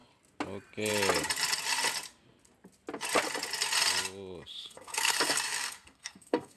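Hand chain hoist being pulled in repeated strokes, each about a second long, its chain rattling and ratchet clicking as it lifts an engine.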